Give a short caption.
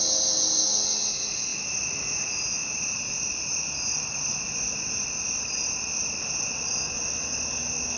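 Evening chorus of crickets and other insects.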